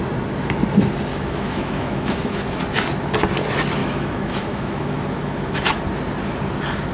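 Paper pages and the card cover of a thick paperback manga omnibus rustling as gloved hands open it and turn its pages: a handful of short, separate rustles over a faint steady hum.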